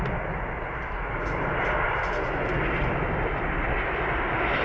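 Jet engines of a Boeing 737 airliner on final approach, a steady rushing rumble that grows gradually louder as it nears.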